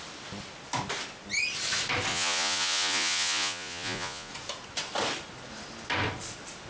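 Kitchen cupboard being rummaged through: a knock, a short rising squeak, a couple of seconds of rustling, then a few more knocks, the loudest a sharp knock about six seconds in.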